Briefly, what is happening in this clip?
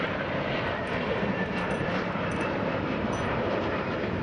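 Airbus A321-211's twin CFM56 turbofans at takeoff thrust as the jet lifts off and climbs away: a steady, loud jet noise with no pause.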